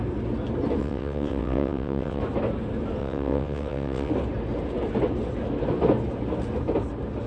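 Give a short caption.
Tobu N100 series Spacia X electric train heard from inside a passenger car while running: a steady rumble from the wheels and running gear, with frequent sharp clicks from the rails.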